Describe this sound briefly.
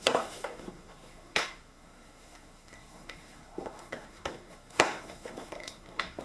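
Wood and a bar clamp being handled on a table saw jig: a series of separate knocks and clicks as a workpiece is set in place and clamped.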